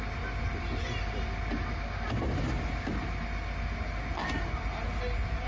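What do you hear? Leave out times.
Firefighters pulling apart burnt debris of a collapsed house: several irregular knocks and cracks of wood and rubble.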